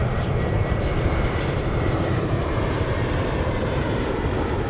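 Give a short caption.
Jet airliner passing by on its landing approach.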